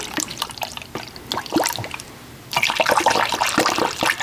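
Distilled water poured from a large plastic jug into a funnel, splashing and trickling into a car's cooling system as it is filled during a coolant flush. The pour falls quiet briefly about halfway, then comes back louder.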